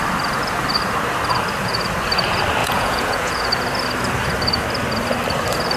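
Insects chirping in short high-pitched pulses repeated a few times a second over a steady low rumble of outdoor noise, with one sharp click about three seconds in.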